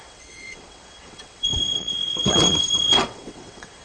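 Hotronix Fusion heat press timer sounding one steady high beep of about a second and a half, marking the end of a five-second press, with a brief clatter of the press releasing under its second half. A fainter short beep comes shortly after the start.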